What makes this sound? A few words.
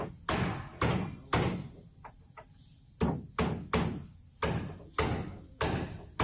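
hammer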